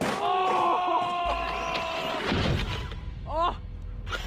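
Hobbywing EZRun 56118SD 1100kv brushless motor in a Traxxas XRT RC truck whining with the wheels spinning free during a jump. It starts suddenly, holds a steady high whine that sags slightly for about two seconds, then gives a quick rising rev near the end.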